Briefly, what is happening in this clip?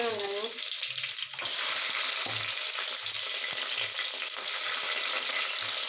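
Hot oil sizzling steadily in a pressure cooker as a spice tempering of mustard seeds, cumin, fenugreek, dried red chillies, garlic and curry leaves fries.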